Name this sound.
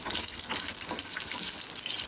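frying oil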